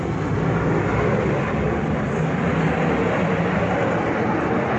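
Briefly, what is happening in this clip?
USAF Thunderbirds F-16 Fighting Falcon jet passing overhead.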